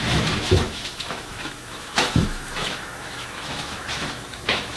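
Scattered soft knocks and clicks of food being handled on a table: fries picked from cardboard takeout trays and dipped in a small sauce cup. There is a thump right at the start, a couple of sharper clicks about two seconds in, and another near the end.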